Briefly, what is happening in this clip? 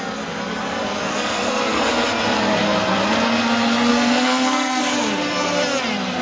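Several 26–35cc two-stroke petrol engines of radio-controlled racing boats running at high revs together, an overlapping whine whose pitches swing up and down as the boats race around the circuit.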